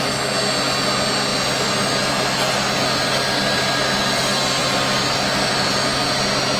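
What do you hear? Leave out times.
CNC router spindle running at high speed while a small end mill cuts outlines into a flat sheet: a steady high whine over constant machine noise.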